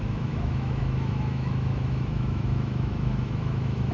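A steady low engine hum, even in level throughout.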